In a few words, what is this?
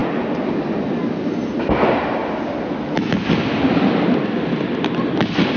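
fireworks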